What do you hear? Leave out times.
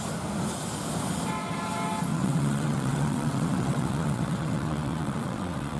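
Heavy diesel truck engines pulling hard under load up a steep climb, a steady drone that shifts in pitch as they work the hill.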